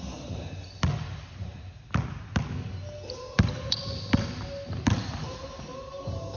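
A basketball being dribbled hard on a hardwood gym floor. There are about seven sharp bounces at an uneven pace as the player works the ball through a dribble move.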